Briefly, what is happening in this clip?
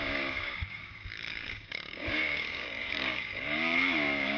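Motocross dirt bike engine, heard from a camera mounted on the bike, revving hard and falling off again and again as the rider accelerates, shifts and brakes around the track.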